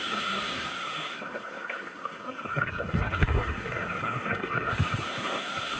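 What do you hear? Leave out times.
Scuba diver breathing through a regulator underwater.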